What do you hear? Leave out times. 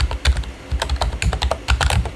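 Typing on a computer keyboard.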